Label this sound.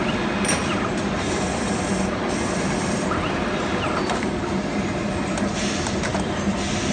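lathe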